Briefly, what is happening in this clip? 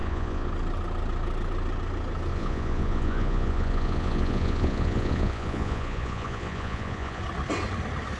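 Road traffic.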